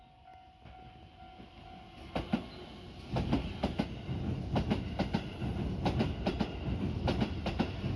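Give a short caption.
Level-crossing warning bell ringing steadily.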